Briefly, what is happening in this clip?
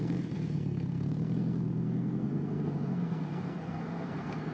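Off-road vehicle's engine running hard at high revs while stuck in swamp mud, its pitch wavering as the driver works the throttle.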